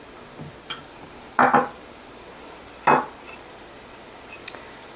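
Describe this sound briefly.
Kitchen knife knocking on a cutting board and clinking against a small dish.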